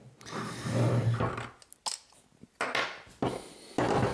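Workbench handling noise: a soft rustle for about a second, then several sharp knocks and clicks as metal parts of a velomobile's aluminium suspension leg and drum brake are picked up and moved on the worktop.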